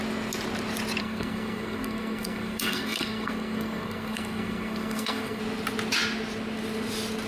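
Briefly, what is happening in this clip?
Tools and metal parts being handled.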